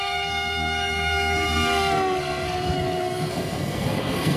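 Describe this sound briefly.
GM diesel locomotive 64-1019-0's multi-tone horn sounding.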